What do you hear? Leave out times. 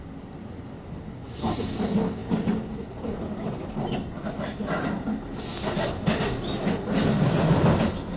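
Running noise of a 681-series electric express train heard from inside the carriage as it pulls out of the station.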